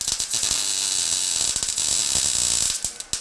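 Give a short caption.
MIG (wire-feed) welder laying a weld.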